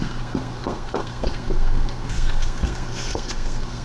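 Tarot cards being shuffled and handled by hand: a run of short card taps and slaps, about six in the first two seconds and a few more later, over a steady low hum.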